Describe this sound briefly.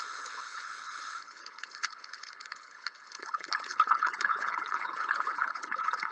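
Scuba diver breathing through a regulator underwater.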